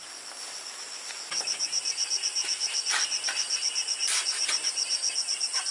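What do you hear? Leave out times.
Insects shrilling steadily on high tones.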